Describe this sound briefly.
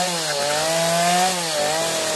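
Gas chainsaw running at high revs while cutting into wood. Its pitch sags each time the chain bites and climbs again as it frees, with a few deeper dips and swoops.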